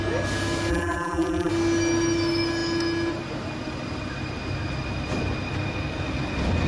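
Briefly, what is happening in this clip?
Paris Métro train running between stations, heard from inside the carriage: steady wheel-on-rail rumble with a long, steady high wheel squeal, and two short hissing bursts.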